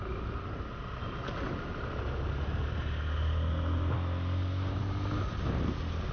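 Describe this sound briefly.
Motorcycle engine running under way, with wind rushing over the microphone.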